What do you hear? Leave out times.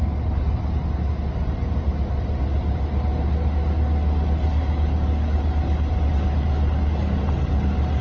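Boat engine running slowly.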